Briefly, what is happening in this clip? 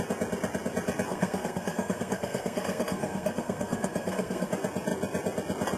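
Fairmont M-19 railroad motorcar's one-cylinder two-stroke 5 hp engine running under way, a steady, rapid putt-putt of firing pulses.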